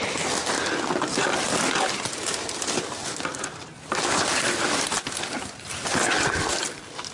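Dry bean stalks and brush crunching and rustling as someone pushes through them on foot, in three stretches with short pauses between.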